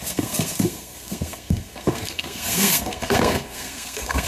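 A box being opened and its contents handled: a string of short knocks, scrapes and thumps, the loudest about three and a half seconds in.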